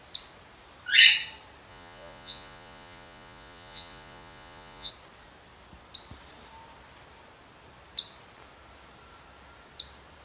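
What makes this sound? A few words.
cockatiel chick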